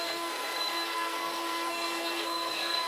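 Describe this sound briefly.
Router spindle on a greenBull CNC machine running at speed while its bit cuts a part out of wood sheet: a steady whine with a hiss and no break.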